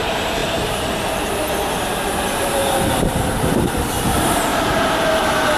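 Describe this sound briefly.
MARTA rapid-transit train pulling into the station: steel wheels on the rails and a steady running noise, with an electric whine that falls in pitch as it slows.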